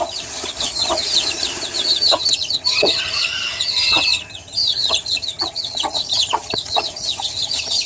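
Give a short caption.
Baby chicks peeping rapidly and continuously in short, high, falling notes, with a hen clucking now and then.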